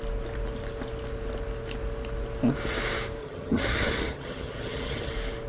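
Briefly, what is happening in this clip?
A person chugging a bottle of cola without stopping, drawing sharp, noisy breaths through the nose between swallows: four short hissing breaths.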